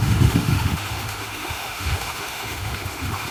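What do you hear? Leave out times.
Water trickling and splashing as a fine-mesh fishing net is lifted and worked in shallow muddy water, with an uneven low rumble underneath.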